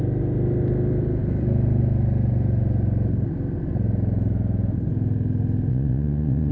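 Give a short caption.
Victory Hammer 8-Ball's V-twin engine heard from on the bike while riding.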